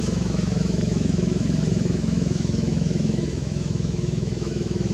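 A vehicle engine running steadily with a low, fast-pulsing hum, a little louder in the middle and easing off after.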